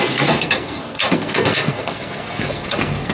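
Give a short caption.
Metal clanks and rattles from the wire panels and grafting headgate of a goat pen while a doe goat is caught and handled into it.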